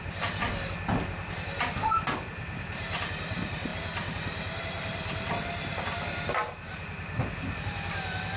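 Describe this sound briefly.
A four-wheeler's winch pulling the box off an E350 box truck: a steady motor hum and hiss.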